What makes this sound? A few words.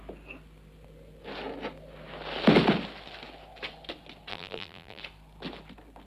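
gunshot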